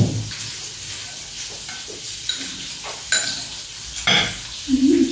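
Spoons clinking and scraping against ceramic bowls while eating, with a dull knock of a glass set down on the table just after the start. The loudest, ringing clink comes a little past halfway, followed by a brief low hum.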